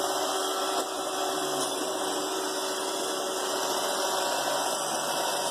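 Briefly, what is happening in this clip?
iRobot Roomba robot vacuum running across carpet.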